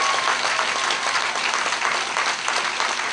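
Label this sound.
crowd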